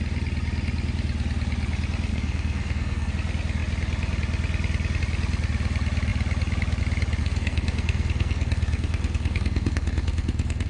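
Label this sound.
motorcycle exhaust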